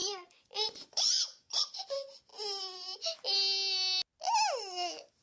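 High-pitched wordless baby-like babbling and crying calls, gliding up and down, with two longer held notes in the middle, the second cutting off sharply.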